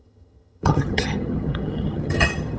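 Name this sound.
cookware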